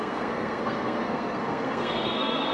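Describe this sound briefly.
Steady rushing background noise on an open remote-guest microphone line, slowly getting louder.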